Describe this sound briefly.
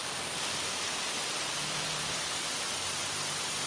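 Heavy rain pouring steadily onto a street and pavement.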